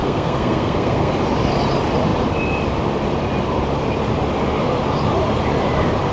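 Steady city street traffic: a continuous low rumble of passing vehicles, with no single sound standing out.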